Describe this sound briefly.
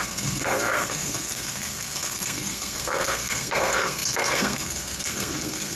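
Diced mortadela and bacon sizzling in bacon fat in a frying pan, with scattered clicks and scrapes of a knife stirring the pieces.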